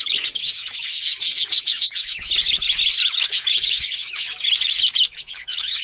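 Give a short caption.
Budgerigars chirping and chattering.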